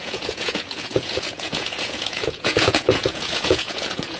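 Packaging crinkling and rustling as it is opened by hand, in irregular bursts, loudest about three seconds in.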